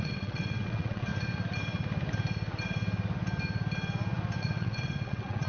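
Level-crossing warning bell ringing on and on, with steady high ringing tones repeating in short rapid blocks. Beneath it an engine idles close by with a low, rapid pulse, likely the waiting police motorcycle.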